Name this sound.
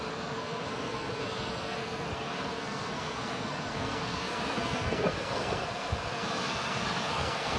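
jet engine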